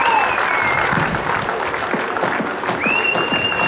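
Scattered hand clapping, with a short whistle at the start and a long, steady whistle blown from about three seconds in.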